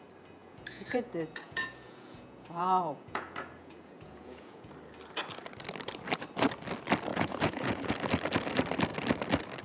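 A metal spoon stirring cream in a glass mixing bowl: a few clinks early on, then a long run of rapid clinking and scraping against the glass for about five seconds as the gelatin is mixed in.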